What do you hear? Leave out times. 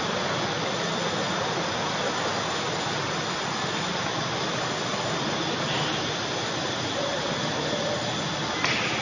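Steady high-pitched insect drone, one unbroken whine over a faint outdoor hiss.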